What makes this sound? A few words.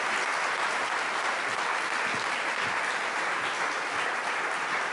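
applause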